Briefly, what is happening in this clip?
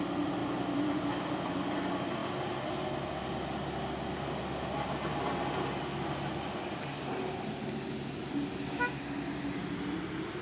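Road roller's diesel engine running close by while a small pickup truck drives past.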